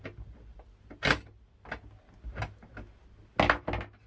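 Metal clinks and knocks of the thin steel lever bars of a bathroom scale being shifted on its steel base plate, a string of sharp clicks with two louder knocks about a second in and near three and a half seconds in.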